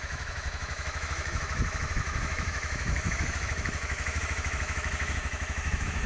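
Honda CRF250L's 250 cc single-cylinder four-stroke engine idling steadily with a fast, even beat.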